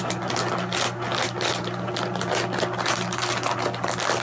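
Plastic soft-bait bag crinkling and crackling as it is handled, with many irregular small clicks and rustles over a steady low hum.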